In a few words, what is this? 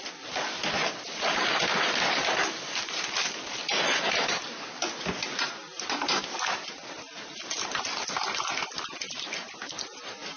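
tongs and pan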